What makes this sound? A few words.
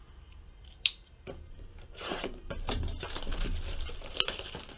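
plastic wrap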